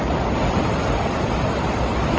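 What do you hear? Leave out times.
Steady rushing noise of a fast-flowing flooded river.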